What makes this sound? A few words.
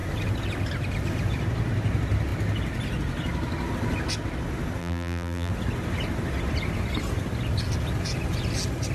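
budgie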